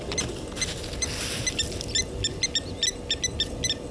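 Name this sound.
animal call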